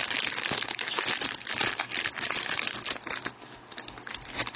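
Plastic snack wrapper crinkling and tearing as it is opened by hand, busiest for the first three seconds or so, then thinning to a few scattered crackles.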